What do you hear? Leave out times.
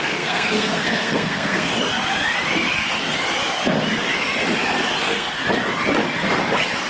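Several radio-controlled trophy trucks racing on a dirt track: their motors whine, rising and falling in pitch with the throttle, over a steady noise of tyres on dirt. A few knocks from trucks landing or tumbling.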